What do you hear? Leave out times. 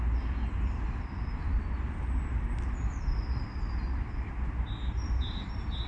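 Spring birdsong: small songbirds repeat quick, high, downward-sliding notes throughout, and short clusters of clipped notes come now and then.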